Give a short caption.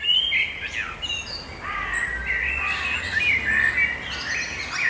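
Chirping and twittering of small birds as a looped background track.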